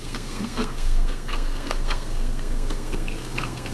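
Mouth chewing a bite of rice topped with chili crisp, with irregular small crunches from the fried crispy bits.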